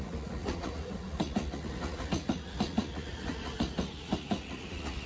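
Shin-Keisei Line electric commuter train rolling past close by, with a steady rumble. From about a second in, its wheels click over the rail joints in quick pairs, a few times a second.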